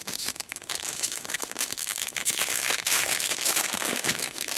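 Foil wrapper of a baseball card pack crinkling and crackling as it is handled and opened, a dense run of sharp crackles throughout.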